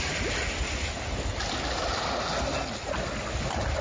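Low wind rumble on the microphone over the wash of the sea, with a few faint clicks.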